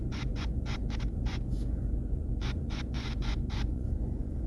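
Quick, short drawing strokes scratching on a phone's touchscreen, about four a second, in two runs with a pause between and one last stroke near the end, over a low steady hum.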